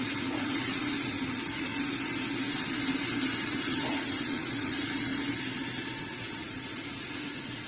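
Steady hiss of a gas stove burner heating an aluminium pot of cooking oil, easing off near the end.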